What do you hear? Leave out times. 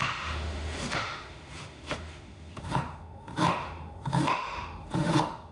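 Kitchen knife slicing peeled fresh ginger root on a wooden cutting board.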